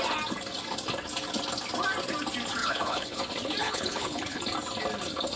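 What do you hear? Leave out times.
Aquarium water running steadily, as from a turtle tank's filter, with faint muffled voices in the background.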